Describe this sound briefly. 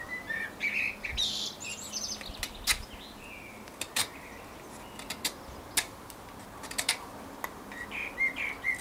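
Knife blade whittling a piece of hard wood.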